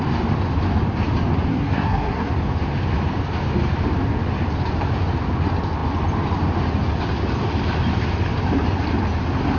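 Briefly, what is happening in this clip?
High-reach demolition excavator at work: its diesel engine runs under load while concrete and rubble crunch and clatter down from the building in a continuous rumble.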